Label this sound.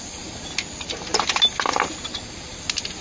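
hand tools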